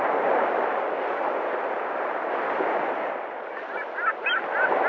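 Indistinct chatter of many people in a large hard-walled room, a steady hum of voices. Near the end come several short, high chirps.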